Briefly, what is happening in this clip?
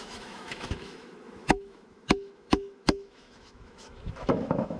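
Honeybees humming steadily from the opened colony.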